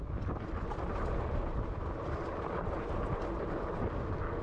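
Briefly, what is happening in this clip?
Dirwin Pioneer e-bike's 750 W electric motor whining under load while climbing a steep dirt trail, over a low rumble of its fat tyres on the dirt.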